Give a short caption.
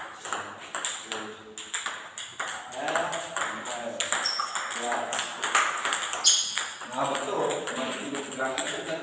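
Table tennis practice: the ball is struck back and forth with rubber paddles and bounces on the table, a quick run of sharp clicks throughout.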